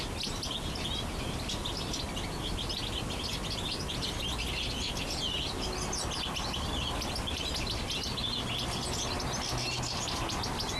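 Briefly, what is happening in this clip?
Small finches chirping and calling in an aviary.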